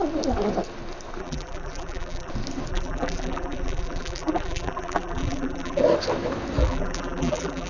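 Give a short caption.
Chihuahua gnawing and chewing on a calf neck bone: irregular wet chewing and clicks of teeth on bone.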